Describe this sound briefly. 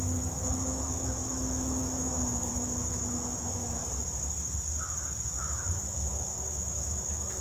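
A steady, high-pitched chorus of insects such as crickets, with a low rumble underneath. A bird gives short calls a few times, mostly in pairs.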